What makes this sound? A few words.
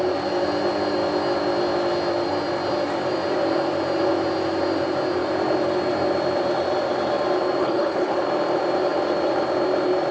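drill press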